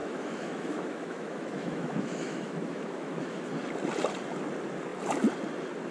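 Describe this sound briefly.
Steady rush of a shallow, choppy river current, mixed with wind buffeting the microphone.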